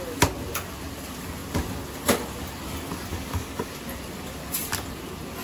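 Roti canai dough being worked by hand on an oiled steel plate: a handful of sharp slaps and knocks, irregularly spaced, as the dough is pressed and slapped down and spread thin. Under them runs a steady low background rumble.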